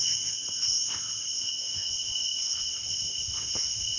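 Steady night chorus of insects such as crickets, a continuous high-pitched trilling, with a few faint clicks.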